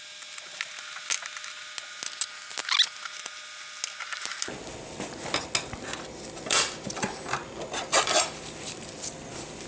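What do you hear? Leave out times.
Small clicks and taps of hard parts being handled as a Schmidt-Cassegrain telescope's corrector-plate retaining ring is unscrewed and eased off.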